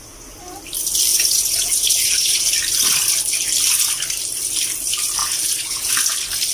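Water from a kitchen tap starts running about a second in, pouring into a stainless steel sink as a hand rinses under the stream.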